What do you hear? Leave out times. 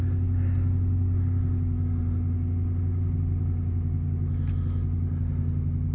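Infiniti FX SUV's engine idling steadily just after a cold start in deep frost, heard from inside the cabin as a constant low hum.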